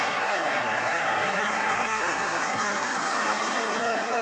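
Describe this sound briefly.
Car engine held at high revs through a long burnout, its pitch wavering up and down as the throttle is worked, with the rear tyres spinning and squealing on the pavement.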